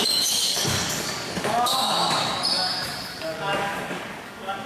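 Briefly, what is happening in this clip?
Voices shouting across an echoing indoor futsal hall during play, mixed with the thud of the ball being kicked and bouncing on the court floor and short high squeaks.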